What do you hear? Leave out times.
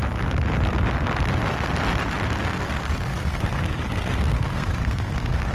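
Wind buffeting the microphone.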